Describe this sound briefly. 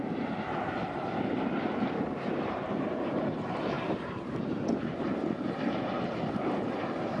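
Wind on the microphone over the steady drone of a passing engine.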